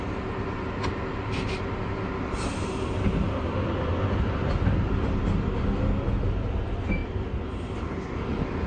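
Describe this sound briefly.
An R62A subway car running along the track, with steady wheel and rail noise.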